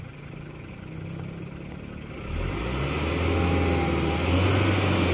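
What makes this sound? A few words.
truck engine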